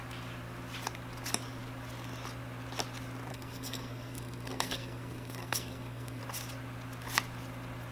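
Pokémon trading cards being handled, passed from one hand to the other, with several short sharp card flicks and snaps, the loudest near the end, over a steady low hum.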